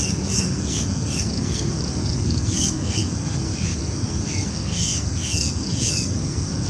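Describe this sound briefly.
Steady high-pitched insect trill.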